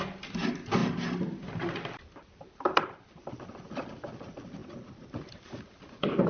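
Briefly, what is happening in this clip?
Hands handling small speaker parts on a wooden workbench: irregular knocks, clicks and scrapes of metal and wood, in bunches with short quieter gaps.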